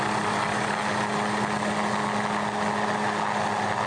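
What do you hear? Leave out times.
MD 500 helicopter hovering low and close, its turbine whining over the steady hum of the rotor.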